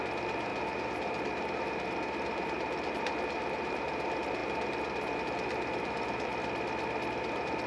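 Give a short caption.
8 mm film projector running: a steady mechanical whir with fast, even clatter from the film transport and a constant high whine.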